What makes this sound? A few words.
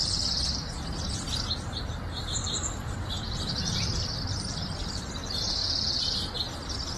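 bird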